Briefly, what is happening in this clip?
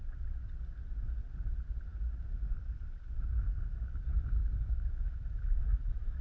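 Small boat motor moving a flats skiff.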